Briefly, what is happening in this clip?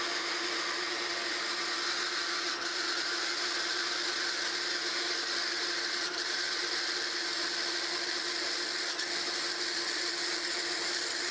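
Metal lathe running steadily while a twist drill cuts through the spinning metal workpiece, enlarging its bore: an even machine hum with one clear steady tone under the hiss of the cut.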